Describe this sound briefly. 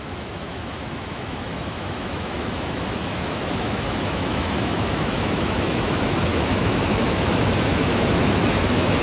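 Floodwater gushing out of concrete dam sluice gates and down the spillway.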